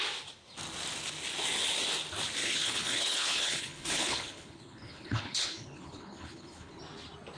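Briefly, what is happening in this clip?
A gas blowtorch roars steadily into a wood stove's firebox to light the stacked kindling.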